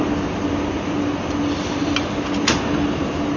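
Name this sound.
printer parts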